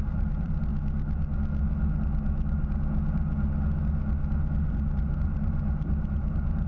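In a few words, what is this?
boat engine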